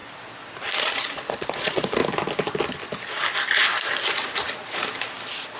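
Hands tapping, scratching and rubbing a cardboard shipping box wrapped in plastic packing tape: a busy run of crinkly clicks and taps that starts about half a second in.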